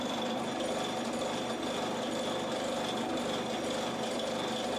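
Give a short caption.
Metal lathe running steadily, its tool turning down a grade 8.8 steel bolt, with a constant high whine over the motor hum.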